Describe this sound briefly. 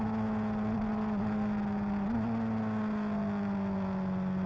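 Suzuki GSX-R1000's inline-four engine running steadily at high revs under a rider's throttle. Its pitch rises and falls gently through the corners, with a few sudden small steps up and down.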